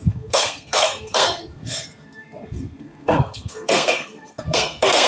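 Metal spoons scraping and clinking against ceramic plates as chatpate is scooped up, in a series of about eight short scrapes.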